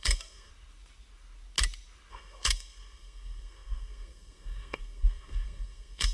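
APS XTP Shark CO2 gas-blowback airsoft pistol firing single shots: four sharp, loud cracks spread irregularly over about six seconds, with a few fainter pops in between.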